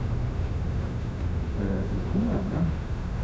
Kiedrich, Deutschland - Gespräch am Parkplatz
Parkplatz Bitter-Eiche
Germany, 20 January 2019, ~16:00